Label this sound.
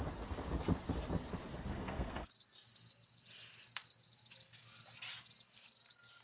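ambient noise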